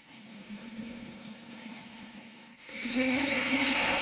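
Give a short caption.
Russell's viper hissing loudly in long, steady blasts.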